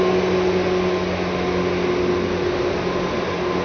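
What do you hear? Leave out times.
Seibu 2000-series electric train running, heard from inside the car: a steady rumble of wheels on rail with a whine from the motors and gears.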